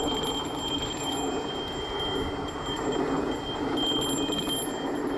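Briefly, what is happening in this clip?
Mountain bike riding fast down a dry dirt trail: tyres rumbling and rattling over the dirt, with a steady high buzz that comes and goes.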